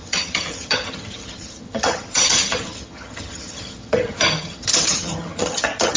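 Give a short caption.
Long, thin wooden rolling pin rolling out dough on a granite countertop, knocking and clicking against the stone. A few scattered clicks come first.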